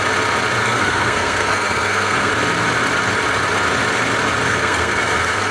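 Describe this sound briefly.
Milling machine running a carbide end mill through a metal block, milling it down to a scribed line.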